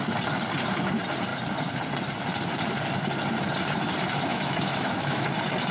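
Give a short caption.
A steam traction engine working slowly as it pushes a road roller.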